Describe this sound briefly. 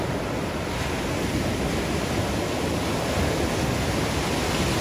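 Ocean surf breaking and washing up a sandy beach: a steady, even rush of water noise.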